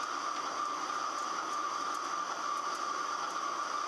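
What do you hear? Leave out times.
Microcut BNC-6500 heavy-duty flat-bed lathe turning a large metal workpiece, the tool cutting steadily. A loud, even hiss with a strong mid-pitched tone and a fainter high whine, unchanging throughout.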